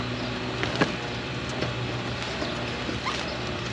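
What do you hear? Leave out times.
Electric pot-filling machine running with a steady hum while loose potting soil pours and patters through its hopper and conveyor. Three short sharp clicks break in along the way.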